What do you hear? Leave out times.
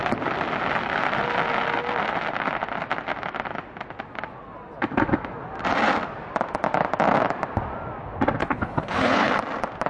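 Fireworks display: aerial shells bursting with frequent sharp bangs over a dense wash of crackling.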